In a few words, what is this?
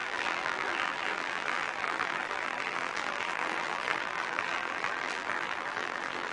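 applause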